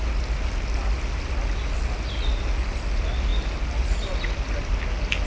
Wolfheze, Netherlands - Vallende Eikels
Acorns falling in the woods near Wolfheze. Stream, wind in trees, voices, motorway traffic in background